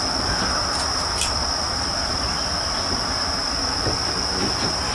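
Insects trilling outdoors: one steady high-pitched tone that doesn't let up, with a faint click about one and a half seconds in.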